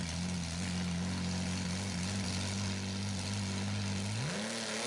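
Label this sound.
car engine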